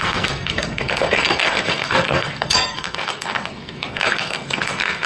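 Plastic packaging of sliced salami crinkling and rustling in irregular bursts as it is handled and pulled open, with one sharp clink about two and a half seconds in.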